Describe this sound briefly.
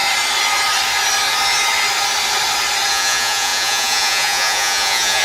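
Hot air brush running on low heat: a steady whir of its fan and rush of air.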